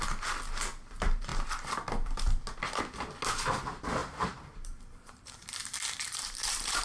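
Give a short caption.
Hockey trading card packs and their retail box being torn open by hand.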